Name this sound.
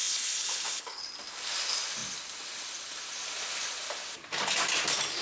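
pouring grain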